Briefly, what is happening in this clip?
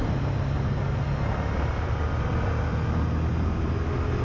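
Honda Pan European ST1300's V4 engine running steadily at cruising speed.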